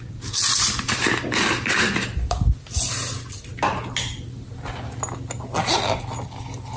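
Hands squeezing and handling small squishy toys: a burst of crackling and rustling with sharp clicks about half a second in, lasting about two seconds. Lighter, fainter handling noises follow.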